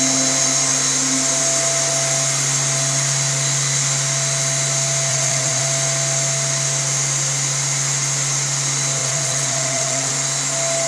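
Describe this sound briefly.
Electric fan or blower running steadily: a continuous whirring hiss over a low hum, with a faint wavering tone that comes and goes.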